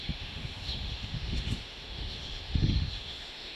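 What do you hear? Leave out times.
Muffled low thuds and rumbles, several at uneven intervals, from a bulldozer demolishing a house, heard from far off. They sit under a steady chorus of high-pitched chirping.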